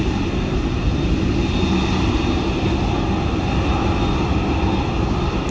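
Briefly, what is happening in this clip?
Boeing 747-8 freighter's four GEnx turbofans running at taxi power.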